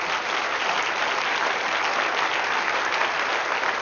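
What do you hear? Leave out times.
Audience applauding, starting at once, holding steady.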